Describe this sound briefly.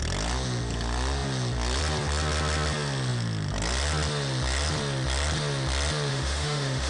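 Honda MSX 125 Grom's single-cylinder four-stroke engine breathing through a GPR full-line reverse under-engine exhaust.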